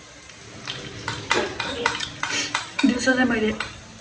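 A metal spoon clinks and scrapes against a bowl in a run of quick sharp clicks, starting about a second in. In the last second a voice hums or speaks under it.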